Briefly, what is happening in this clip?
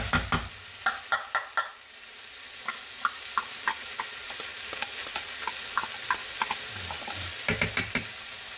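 A skillet of ground turkey, zucchini, diced tomatoes and green chilies frying on the stove.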